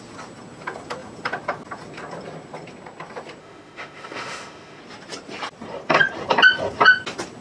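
A small screwdriver turning a screw down into the metal base of a Handy Junior button press: light scrapes and clicks of the tip working in the screw slot. Near the end come a few louder, sharper metallic clinks with a short ringing tone.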